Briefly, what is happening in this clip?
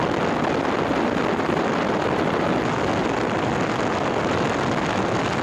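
Steady, even rushing noise like wind or airflow, with no distinct tones or strokes.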